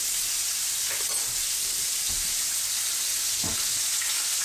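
Cod and red pepper kebab sizzling in hot butter in a ridged griddle pan on full heat: a steady frying hiss.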